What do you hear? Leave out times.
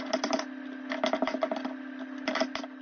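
Kitchen clatter: irregular clinks and taps of utensils, a metal muffin tin and glass bowls being handled, over a steady low hum.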